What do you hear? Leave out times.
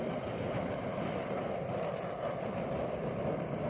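Jet engine roar from a formation of KAI T-50B Golden Eagle jets flying overhead. It is a loud, steady rush that slowly falls in pitch as they pass.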